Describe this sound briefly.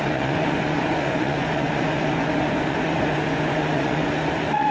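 Kyoto Tango Railway KTR 700-series diesel railcar idling at a platform with a steady low hum.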